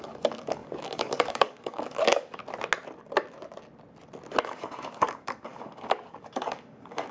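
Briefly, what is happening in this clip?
Clear plastic clamshell packaging crinkling and crackling as it is handled and pried open by hand, with many irregular clicks and snaps.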